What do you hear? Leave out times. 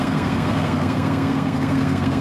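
Vintage tractor engine running steadily, driving a Dechentreiter threshing machine by a flat belt, with the threshing machine running along with it.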